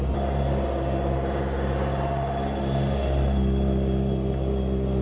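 Toyota-engined Ford Escort Mark II rally car's engine held at steady high revs while the car spins on the spot with its rear wheels spinning.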